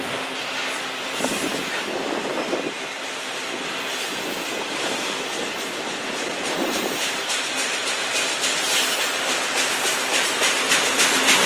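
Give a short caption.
Freight train cars rolling past on the rails, a steady clatter of wheels with some wheel squeal.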